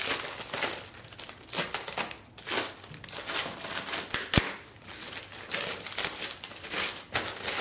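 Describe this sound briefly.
Clear plastic film crinkling in irregular bursts as it is handled and pulled off a tablet keyboard case.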